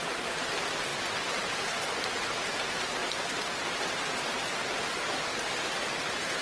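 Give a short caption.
Steady rain falling on a garden koi pond: an even hiss with a few sharp ticks of single drops scattered through.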